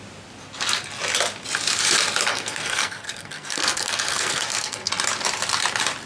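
Baking paper lining a multicooker bowl crinkling and rustling as hands grab, pull and fold it, in irregular crackles starting about half a second in.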